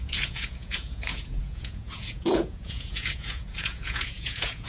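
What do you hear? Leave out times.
Scissors snipping through white paper in quick runs of short cuts as strips of fringe are cut, with paper rustling and a few louder, sharper clicks.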